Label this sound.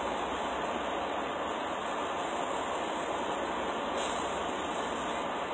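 noise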